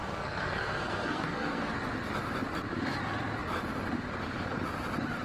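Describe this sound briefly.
Adventure motorcycle engine running steadily as the bike rides along an off-road track.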